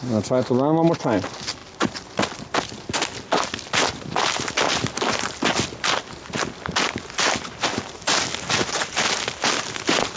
walking fast inside a forest